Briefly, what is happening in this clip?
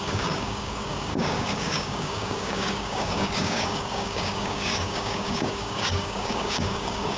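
A cloth rag rubbing and wiping the squirrel-cage rotor of a three-phase electric motor.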